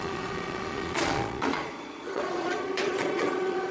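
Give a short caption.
Rice cake puffing machine running through its press cycle.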